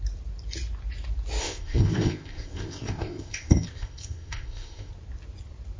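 A Yorkshire terrier chewing a small treat: faint crunching bites for a couple of seconds, with one sharper crunch a little past the middle.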